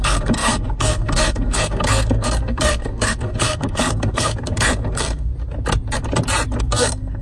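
Quarter-inch drive ratchet clicking in quick back-and-forth strokes, about four or five clicks a second, as it tightens a 10 mm mounting nut through a long extension and swivel socket. The clicking thins out near the end as the nut snugs down.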